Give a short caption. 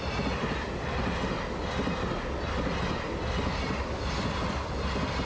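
A JR Freight EF210 electric locomotive (EF210-146) hauling a container freight train approaches with a swelling rumble while the level crossing's warning bell rings.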